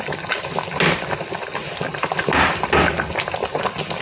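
A ladle knocking against the metal pot as the pepper soup is turned, three sharp clinks: one about a second in, then two close together in the middle.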